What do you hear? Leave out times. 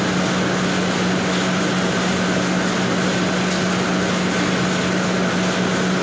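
Plastic film production line running: a loud, steady machine noise with a constant low hum.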